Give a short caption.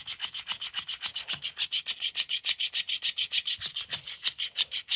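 Electric flopping fish cat toy set going.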